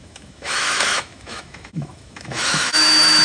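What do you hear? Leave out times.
Makita cordless drill running in three short bursts, the last one the longest, each with a steady high motor whine as the bit goes into a piece of wood. A few light clicks come just before the first burst.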